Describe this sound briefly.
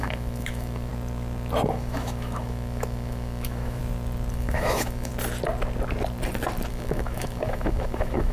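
Close-miked chewing of a mouthful of kimchi fried rice: soft, wet mouth sounds and scattered small clicks, with a few slightly louder bites, over a faint steady low hum.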